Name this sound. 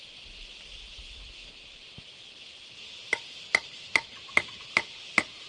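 hand tool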